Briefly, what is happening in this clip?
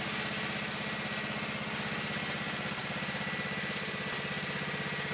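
A 1985 Wood-Mizer LT-30 portable band sawmill running: its engine runs steadily, with a thin high whine over it through most of the stretch.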